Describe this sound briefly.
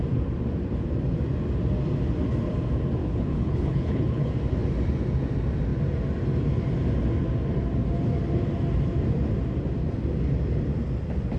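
Taiwan Railway EMU3000 electric multiple unit pulling out of the station and running past.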